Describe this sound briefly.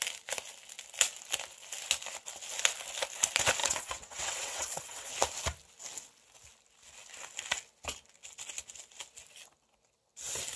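Plastic bubble wrap handled and pulled open by hand: irregular rustling and sharp crackles.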